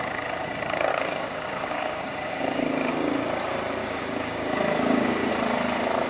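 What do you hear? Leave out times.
Hospital helicopter flying at a distance, a steady engine-and-rotor hum.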